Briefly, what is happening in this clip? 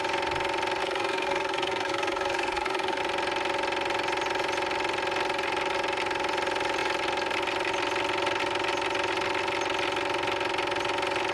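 Cine film projector running: a steady mechanical whirr with a fast, even clatter and a fixed hum, unchanging throughout.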